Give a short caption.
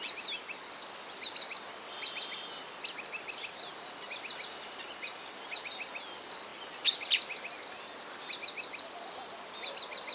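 Steady, high-pitched chorus of insects trilling without pause, with a few short falling bird chirps.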